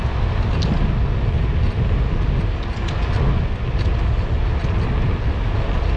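Steady rush of wind across the microphone of a moving e-bike, mostly a deep rumble, with a few faint ticks.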